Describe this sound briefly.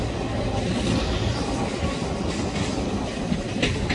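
Indian Railways passenger coaches running on a curve, heard from on board.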